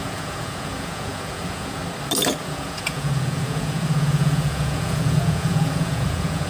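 A sharp click about two seconds in, then a low mechanical hum that starts a second later and grows louder.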